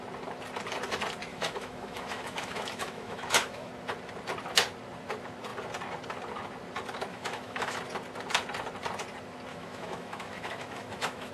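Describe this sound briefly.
Clear plastic packaging insert crinkling and clicking irregularly as a figure is worked loose from it and its twist ties by hand, with a faint steady hum underneath.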